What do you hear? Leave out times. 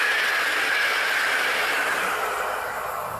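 Passenger train coaches rolling past on the rails.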